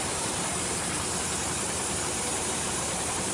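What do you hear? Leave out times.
Large sawmill log band saw running steadily while sawing a teak log: a loud, continuous mechanical noise with no let-up.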